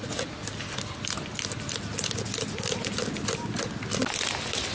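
Knife blade scraping the scales off a large chitol (featherback) fish, in short quick rasping strokes, about three a second.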